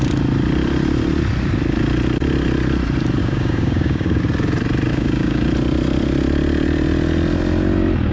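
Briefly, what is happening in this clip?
KTM SX-F motocross bike's four-stroke single-cylinder engine running close up, its revs rising and falling as it is ridden slowly over dirt, with the pitch climbing a few times as the throttle opens.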